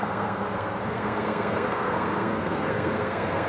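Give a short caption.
AgustaWestland AW139 twin-turbine helicopter running under power as it lifts off and hovers low.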